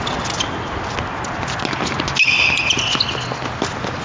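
Tennis ball struck by rackets in a rally on a hard court: a sharp pock about two seconds in and another near the end. A loud, brief high squeak comes about halfway through.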